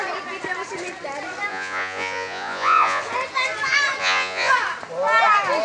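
Children chattering and calling out in high voices, several overlapping, with one rising-and-falling call about halfway through.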